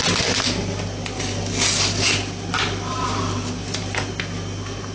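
Crinkling and rustling of a small flan-powder sachet being torn open and handled by hand, in short bursts at the start and again about two seconds in, over a faint low hum.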